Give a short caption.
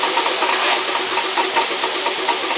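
Steam hissing steadily from a standing LNER A4 Pacific steam locomotive, 4464 Bittern, with a faint steady tone underneath.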